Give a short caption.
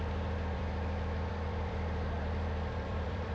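Cummins diesel in a Dodge Ram pickup running at full throttle under the load of a pulling sled, its pitch wavering slightly.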